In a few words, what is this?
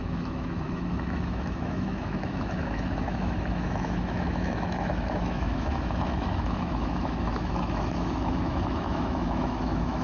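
truck engine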